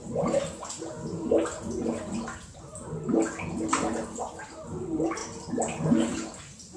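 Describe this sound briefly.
Water sloshing and gurgling in irregular bursts.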